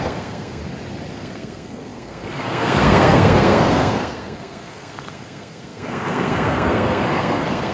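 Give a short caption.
Small Mediterranean waves breaking and washing up a shore of coarse sand and scattered pebbles.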